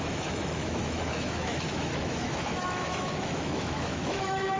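Passenger train running past close by, with a steady loud rumble and rattle of its wheels on the track. Two short horn toots sound, about three seconds in and again near the end.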